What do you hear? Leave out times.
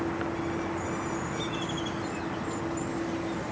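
Steady jet engine noise of an Airbus A330 airliner taxiing at low power, with an even hum running through it. Faint bird chirps sound a few times over it.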